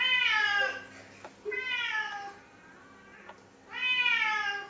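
Siamese cat meowing insistently for food: three long, loud meows about two seconds apart, each rising then falling in pitch.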